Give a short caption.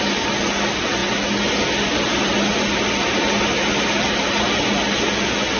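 OYCM15C combined rice mill machine running steadily: a constant motor hum under an even rushing noise as rice moves through the mill.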